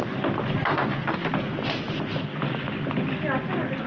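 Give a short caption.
Indistinct background voices with scattered clicks and knocks throughout, as of people moving about and handling objects.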